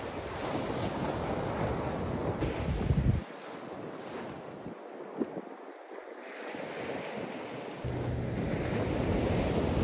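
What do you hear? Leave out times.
Surf breaking on the shore, with wind buffeting the microphone.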